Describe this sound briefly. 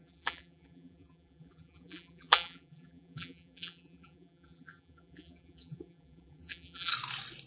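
Close-up eating of crispy fried chicken: bites crunching through the breading and chewing, in irregular bursts of crunches and short clicks.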